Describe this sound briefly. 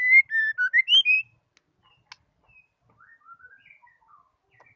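Female white-rumped shama singing.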